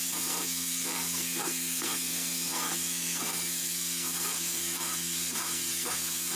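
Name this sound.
metal lathe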